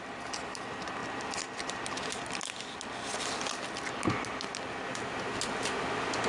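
Foil wrapper of a Pokémon trading card booster pack crinkling in the hands as it is opened and the cards are slid out: scattered sharp crackles and clicks.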